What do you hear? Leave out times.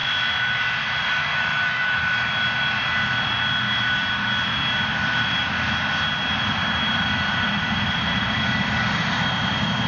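Boeing 737-200's Pratt & Whitney JT8D turbofans running at low power as the jet taxis past.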